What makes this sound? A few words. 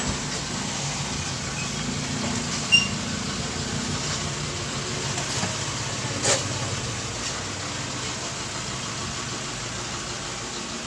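motor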